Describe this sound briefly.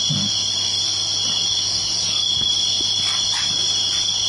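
Steady high-pitched insect trilling from crickets or cicadas, over a low hum.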